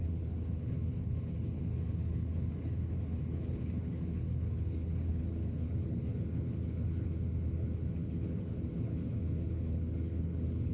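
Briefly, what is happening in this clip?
Boeing 737-700's CFM56-7B turbofan engines at takeoff thrust, heard inside the cabin over the wing.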